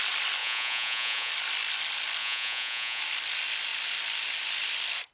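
Cordless electric ratchet running steadily, backing out the 8mm bolt that holds a cam sensor, then cutting off suddenly a little past four and a half seconds in.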